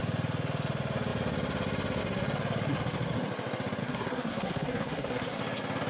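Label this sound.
motorcycle engine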